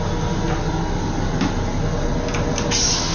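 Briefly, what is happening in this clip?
Steady running noise of an M7 commuter railcar heard inside its restroom: a constant hum and hiss with a steady mid-pitched tone.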